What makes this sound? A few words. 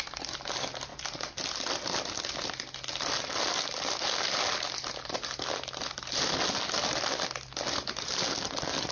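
plastic bag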